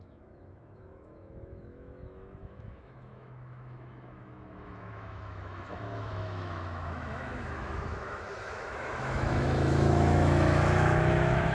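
A sports car's engine approaching at speed, growing louder to its loudest about nine and a half seconds in as it passes, then fading as it pulls away.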